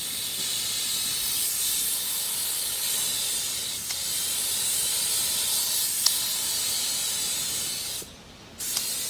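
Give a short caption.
Compressed-air paint spray gun spraying primer: a steady hiss that stops and starts as the trigger is released and squeezed.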